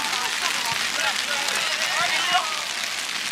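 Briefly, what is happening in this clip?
Steady rain hiss, with faint distant shouts and calls scattered throughout.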